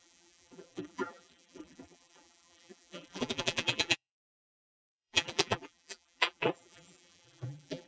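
Metal clicks and clinks as parts are fitted to a Land Rover gearbox main shaft with pliers and by hand. Scattered clicks build to a quick run of rapid clicks about halfway, the sound cuts out for about a second, then more clicks and a couple of knocks follow near the end.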